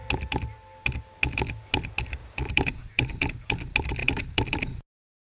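Typing on a computer keyboard: keystrokes in quick, uneven runs of several a second, which stop abruptly about four and a half seconds in.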